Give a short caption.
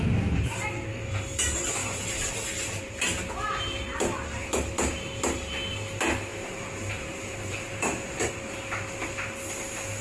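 A metal ladle and spoon stirring tomatoes in a stainless-steel pan on a gas stove, clinking against the pan's side.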